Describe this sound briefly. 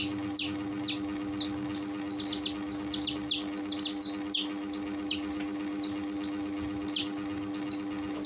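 A group of baby chicks peeping continuously.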